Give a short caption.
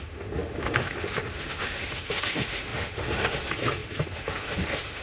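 Clear plastic bag crinkling and rustling as hands rummage in it and pull out small wrapped Christmas ornaments.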